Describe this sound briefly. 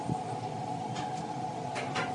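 Wood lathe running with a steady motor whine and scattered light clicks.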